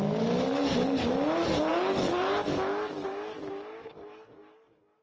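Supercharged Holden Commodore's engine revving hard through a burnout, its note climbing in waves over the noise of the spinning tyres. The sound fades away over the last two seconds.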